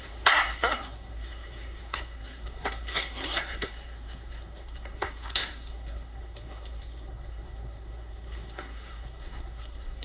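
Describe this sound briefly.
Plates and kitchen utensils clinking and knocking as they are handled and set down, a handful of separate clatters over a steady low hum and a faint sizzle of butter and bacon grease in a frying pan.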